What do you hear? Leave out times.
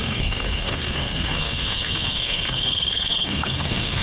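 Night insects chirping in a steady repeating pattern, over scattered rustles and knocks from wild boar and their piglets rooting through dry grass and leaf litter.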